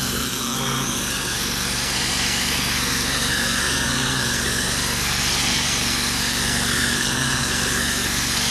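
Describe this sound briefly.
Pressure washer running steadily: a motor's even drone under the hiss of a high-pressure water jet spraying against a brick wall.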